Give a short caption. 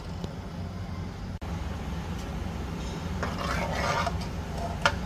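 Metal spoon stirring thick chicken chilli gravy in a metal pot, scraping and knocking against the pot's sides and bottom in short spells.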